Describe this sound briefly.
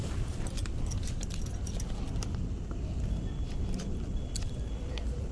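Light clicking and crinkling as thin plastic ice-pop tubes are handled and folded, with bangles on the wrists clinking as the hands work.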